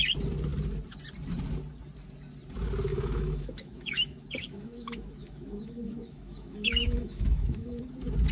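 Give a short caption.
A flock of small parrots (budgies and lovebirds) chirping now and then, with a few louder rustles of wings.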